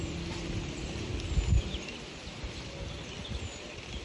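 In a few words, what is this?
munia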